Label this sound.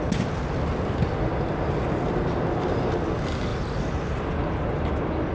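inline skates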